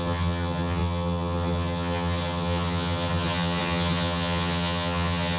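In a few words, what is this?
combine harvester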